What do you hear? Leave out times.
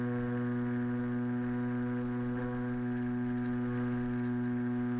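Motor and propeller of a BlueWing RC flying wing running at a steady, even pitch, picked up by the camera mounted on the plane. It is a loud, constant drone made of several tones.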